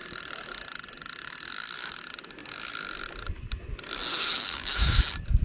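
Spinning fishing reel ticking rapidly as the line is worked during a gar's run. The ticking breaks off about two-thirds of the way through, then a louder rush of noise and a few handling thumps follow near the end.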